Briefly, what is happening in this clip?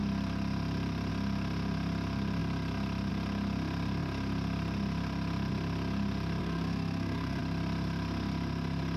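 A boat's outboard motor running at a steady speed, an even drone with no change in pitch.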